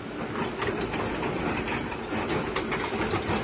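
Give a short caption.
A Doosan DX225 crawler excavator working hard, its diesel engine running under load and its hydraulics pushing the bucket into the ground to tilt the machine and lift one side.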